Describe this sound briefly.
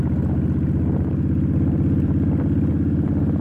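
Cruiser motorcycle engine and exhaust running steadily at an even speed while being ridden, heard from the rider's seat.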